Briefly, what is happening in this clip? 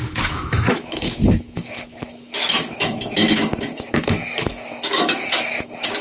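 Socket ratchet clicking in quick runs as a lock nut is tightened onto a hex bolt.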